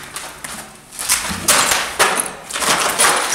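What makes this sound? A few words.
breaking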